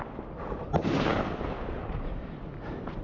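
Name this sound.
gunshot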